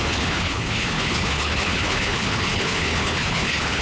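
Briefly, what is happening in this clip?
Heavy rain falling steadily and splashing on wet paving.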